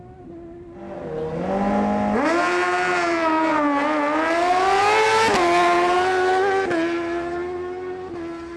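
Honda CBR1000RR inline-four sport bike accelerating hard on a drag run. The engine note climbs steeply, drops sharply a little past halfway at an upshift, then holds and fades away.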